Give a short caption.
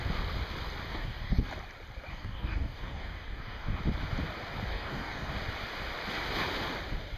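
Small waves lapping and washing up onto a sandy shore, with gusty wind buffeting the microphone.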